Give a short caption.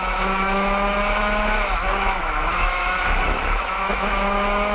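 Racing kart's two-stroke engine at race pace, its pitch climbing as it revs out and dropping off again several times in a row as it brakes for corners and accelerates away.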